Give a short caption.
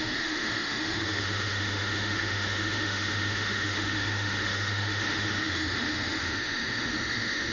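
General Electric helicopter gas turbine driving a racing jet boat at speed, heard onboard: a loud, steady turbine whine.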